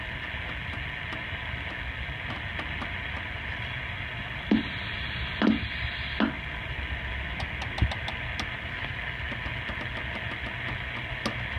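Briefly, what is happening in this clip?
Steady static hiss from a 1973 Cobra 142GTL CB radio's receiver as its rotary channel selector is turned.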